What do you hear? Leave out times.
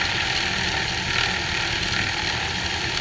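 Cessna 182H's six-cylinder Continental O-470 engine and propeller running steadily at low power.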